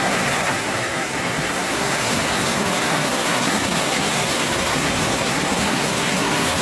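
Mountain stream pouring over rocks in a small waterfall: a loud, steady rush of white water close by.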